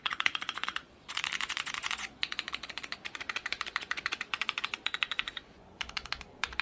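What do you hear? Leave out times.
Typing on a Keychron Q1 mechanical keyboard with a polycarbonate plate, fitted with clicky Chosfox & Kailh BOX Arctic Fox click-bar switches: a fast, continuous stream of sharp clicks with brief pauses.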